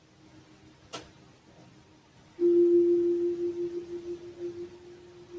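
A single steady ringing tone comes in suddenly about two and a half seconds in and slowly fades with a slight pulsing, after a faint click about a second in.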